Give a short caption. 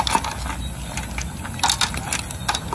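Pot of crabs boiling on a portable gas stove, with a steady low rumble from the burner and the boil. A metal ladle clinks against the aluminium pot now and then as it stirs the crabs.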